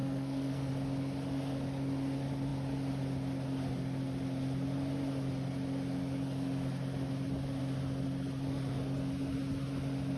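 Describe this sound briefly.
Motorboat engine running at a steady, unchanging pitch, with wind and water noise.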